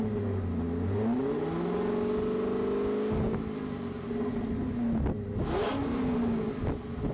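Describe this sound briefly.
Supercharged 4.4-litre Northstar V8 of a 2009 Cadillac XLR-V, heard at its quad exhaust tips, revved repeatedly from idle. About a dozen quick blips, each rising fast and dropping back to idle; a very free-revving engine.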